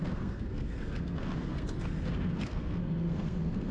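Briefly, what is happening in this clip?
Wind buffeting the microphone of a camera carried on a mountain bike riding a cross-country trail, with frequent short knocks and rattles from the bike over rough ground.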